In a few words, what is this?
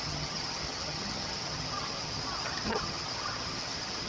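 insect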